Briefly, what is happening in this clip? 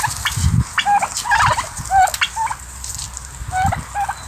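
A flock of domestic turkeys calling: many short, high calls from several birds overlapping.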